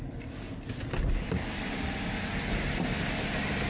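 The 2011 Dodge Challenger R/T's 5.7-litre Hemi V8 idling just after a cold start, heard from inside the cabin as a steady low hum. A sharp thump comes a little over a second in, a softer one just after, and a short click about three seconds in.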